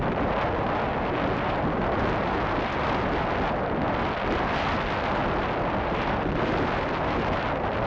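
Strong wind buffeting the camera microphone aboard a sailboat under way: a loud, steady rushing noise with no let-up.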